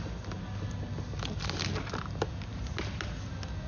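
Clear protective film being stretched and peeled off a wet painted motorcycle saddlebag lid: faint crinkling with a few sharp crackles in the second half, over a low steady hum.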